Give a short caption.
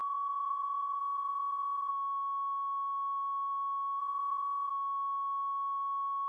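Steady reference tone of about 1 kHz, the line-up tone recorded with colour bars on a videotape leader for setting audio levels.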